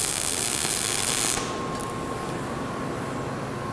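MIG welding arc in short-circuit transfer running on a steel root pass, then cutting off about one and a half seconds in as the pass is finished; a fainter steady hiss remains.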